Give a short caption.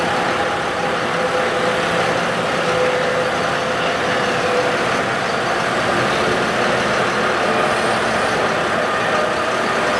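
Ford F-750 diesel truck engine running with the PTO engaged, driving the hydraulic pump for the aerial lift boom, with a whine that wavers in pitch as the boom moves.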